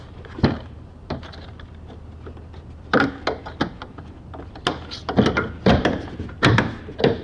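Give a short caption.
Plastic frunk trim panels on a Tesla Model X being pressed down by hand, their clips snapping into place. The result is a long series of sharp clicks and thunks.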